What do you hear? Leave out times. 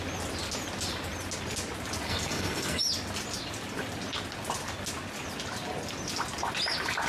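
Birds chirping: short, scattered calls throughout.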